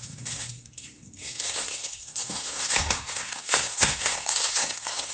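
Packaging crinkling and rustling in irregular crackles as it is handled and opened, with brief pauses and a few soft low thumps.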